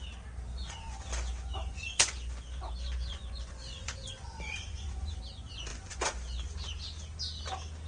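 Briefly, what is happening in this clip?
Small birds chirping rapidly and steadily, with wing flaps, rustling and sharp clicks from an owl being handled in and out of a wire birdcage.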